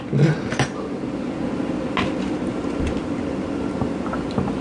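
Eating with a metal spoon: a few short clicks as food is scooped from a plate and taken into the mouth, about half a second, one second and two seconds in, then a faint steady low hum.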